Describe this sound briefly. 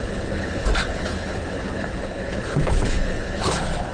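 A large presentation box being handled and opened.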